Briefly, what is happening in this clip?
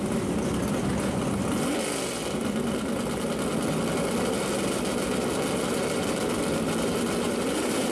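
Drag cars' engines: a pair launches hard and accelerates away at full throttle.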